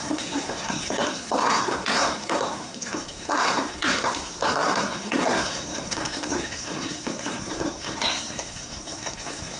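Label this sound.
frying masala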